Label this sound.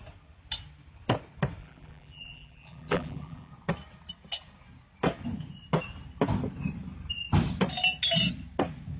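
glass bottles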